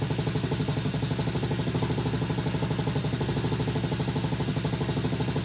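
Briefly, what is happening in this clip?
Small single-cylinder four-stroke engine of a TaoTao 110cc ATV running at a steady idle with an even, quick pulse.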